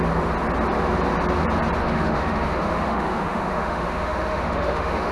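Steady low rumble of highway traffic passing over a concrete tunnel, echoing inside it.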